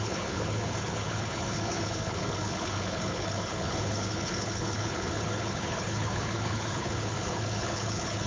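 Tractor diesel engine running steadily under load, driving a grain thresher: a constant low hum with the thresher's churning noise over it.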